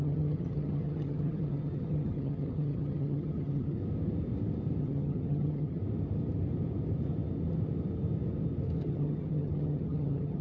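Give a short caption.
Steady engine and airflow noise inside the cabin of an Airbus A319-100 airliner on descent toward landing, an even low-pitched rumble that does not change.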